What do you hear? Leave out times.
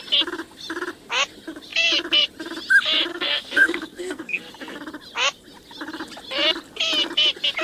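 Recorded calls of teal and another wild duck, played as a night-hunting lure.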